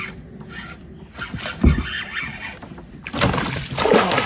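A single low thump against the canoe about two seconds in, then splashing near the end as a hooked tarpon jumps and thrashes at the surface.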